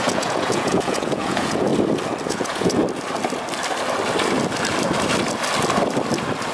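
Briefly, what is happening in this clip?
Wind buffeting the handheld camera's microphone in a steady rushing noise.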